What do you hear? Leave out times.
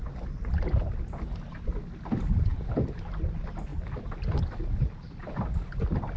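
Wind rumbling on the microphone aboard a small fishing boat on open water, with irregular knocks and slaps throughout.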